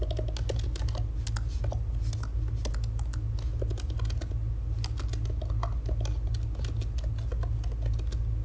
Sound effects > Objects / House appliances
Clicking and clacking of keyboard typing